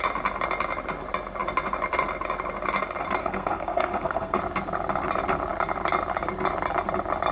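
Glass jar and its metal-clip lid rattling and clinking against the bottom of an enamelled pot as the water heats to sterilise them, a dense run of quick ticks over a low steady hum.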